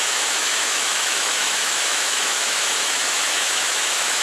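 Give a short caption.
Heavy hailstorm: hailstones and rain pelting down on lawn, road and foliage in a loud, steady, dense hiss that never lets up.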